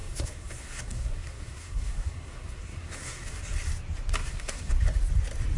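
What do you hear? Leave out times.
Handling of a wiring harness and push-on electrical connectors at a hydraulic solenoid valve block: scattered small clicks and rustles over a low rumble.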